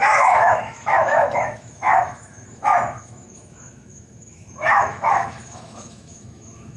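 A dog barking agitatedly: about six barks, four in quick succession, then two more a couple of seconds later. Under them runs the steady high chirring of crickets.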